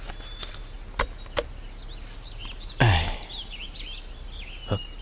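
Outdoor ambience with small birds chirping repeatedly from about two seconds in, over a low steady hum. A few light clicks come early, and a louder knock comes about three seconds in.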